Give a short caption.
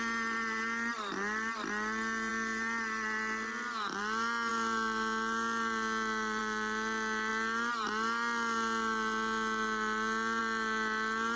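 Stihl two-stroke chainsaw running at high revs under load, ripping lengthwise along a log in a freehand milling cut.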